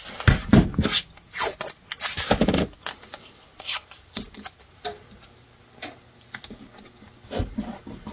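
Hands handling and pressing blue painter's tape onto a taped-up pistol, with rustles, small clicks and a sharp knock about half a second in. Sparse faint ticks follow, then more handling near the end.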